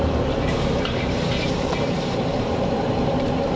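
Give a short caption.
Metal ladle clinking sharply against a wok several times over the steady low rumble of a gas wok burner.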